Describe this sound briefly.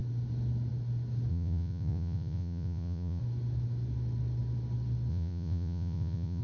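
Cabin noise of an ATR 72-600 at takeoff power: its Pratt & Whitney PW127M turboprops and six-blade propellers drone loud and steady. A strong low hum sits at the propeller blade rate through the takeoff roll and climb-out.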